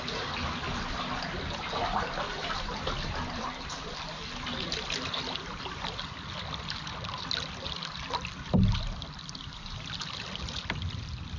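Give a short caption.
Rushing water of a small river in spring melt as a solo canoe runs down it, with a few scattered knocks.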